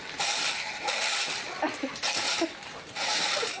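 A metal leaf rake scraping over packed dirt and straw in about four sweeping strokes.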